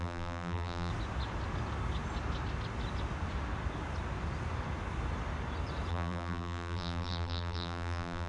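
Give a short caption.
Steady low rumble of outdoor background noise, with short clusters of high bird chirps several times.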